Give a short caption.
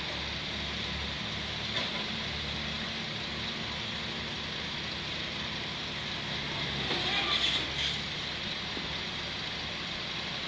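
Engine of an old crawler-mounted piling rig running steadily under load as the machine creeps up onto a low-loader trailer, with a steady high whine.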